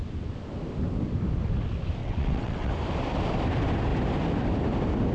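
Surf washing onto the beach, with wind buffeting the microphone in a low rumble. The wash swells louder about one and a half to three and a half seconds in.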